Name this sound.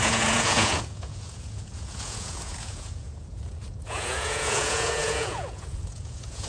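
pole saw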